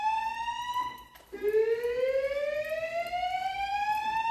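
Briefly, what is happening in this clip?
Fire alarm speakers of a Notifier NFS2-3030 voice-evacuation system sounding the slow whoop evacuation tone.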